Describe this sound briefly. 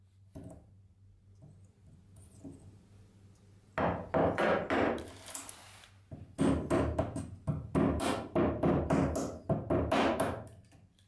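Bench chisel pushed by hand, paring and scraping waste out of a notch in the edge of a wooden board, with wood fibres cracking and splitting in many short strokes.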